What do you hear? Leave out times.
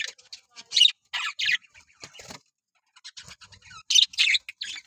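Budgerigars chattering and chirping in rapid, dense bursts, with a couple of short pauses.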